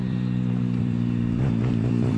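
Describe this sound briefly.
A motor vehicle passes close by.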